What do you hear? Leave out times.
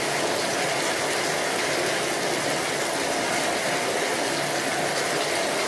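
Steady rain falling, an even dense patter that holds one level throughout.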